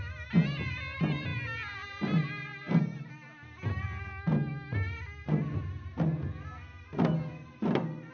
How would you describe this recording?
Leh - Ladak - Inde, Procession sur les hauteurs de la ville, Fostex FR2 + AudioTechnica AT825